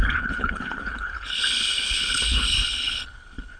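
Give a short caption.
Scuba diver breathing through a regulator underwater.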